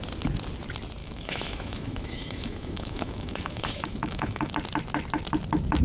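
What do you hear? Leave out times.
Kitchen knife chopping dill on a wooden cutting board.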